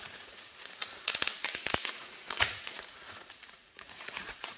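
Plastic bubble wrap crinkling and rustling as it is unwrapped from a phone by hand, with irregular crackles that are busiest in the middle.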